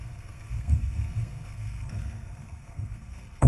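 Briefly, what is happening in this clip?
Wind buffeting the microphone of a camera mounted on a moving outrigger canoe, a low rumble that rises and falls, over the wash of water along the hull. A few sharp knocks sound at intervals.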